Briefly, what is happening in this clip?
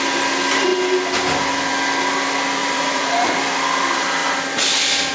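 Haas SL-30T CNC lathe running under power: a steady hum with several fixed tones from its pumps and fans.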